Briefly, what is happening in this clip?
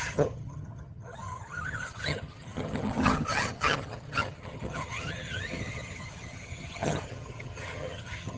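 Traxxas Maxx RC monster truck's brushless electric motor whining, rising and falling in pitch with the throttle as the truck drives over grass. Several sharp knocks come as it lands or tumbles.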